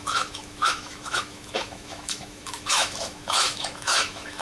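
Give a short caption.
Crisp quick-pickled cabbage being bitten and chewed close to the microphone, a run of irregular crunches. The crunch is the sign that the cabbage stayed raw and firm in the brine rather than going soft.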